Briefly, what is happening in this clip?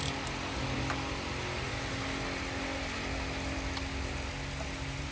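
A motor running steadily with a low hum, with a few light clicks over it.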